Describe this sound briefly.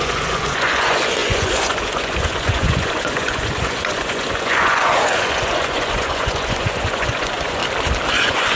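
Big pan of fish curry simmering with a steady hissing bubble.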